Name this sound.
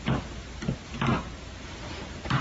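carburetor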